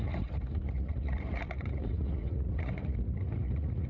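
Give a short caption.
Riding noise from a camera mounted on a mountain bike chasing another along a dirt forest trail: wind rumbling on the microphone, with the rattle and clatter of the bike over rough ground.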